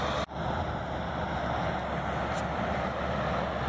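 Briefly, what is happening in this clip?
New Holland TX-series combine harvester working under load as its corn header cuts standing grain maize: a steady, dense mechanical noise from the engine and threshing gear.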